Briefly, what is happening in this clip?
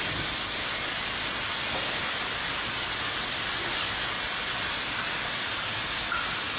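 Bidet tap running, a thin stream of water splashing steadily into the bowl and onto a rat sitting in it.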